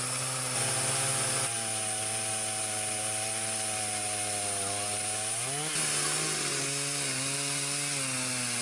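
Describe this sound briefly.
Stihl MS 360 two-stroke chainsaw (about 62 cc, 20-inch bar) running under load while ripping a log lengthwise in an Alaskan MkIII chainsaw mill. The engine pitch sags and recovers several times as the chain loads up in the wide cut, a saw the owner finds too small for milling.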